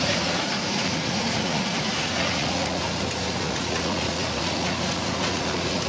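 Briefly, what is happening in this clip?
Belt-driven pulverizer flour mill (atta chakki) running steadily while grinding grain into flour.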